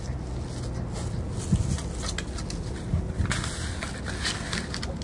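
Kelpie puppy chewing and shaking a stiff dried-hide chew: scattered crunching and crackling, with a dense burst of crackling about three and a half seconds in.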